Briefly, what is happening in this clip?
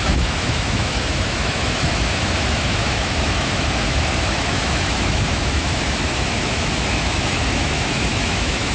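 Wachirathan Falls, a large waterfall pouring heavily down a rock face into spray: a loud, steady, even rush of water.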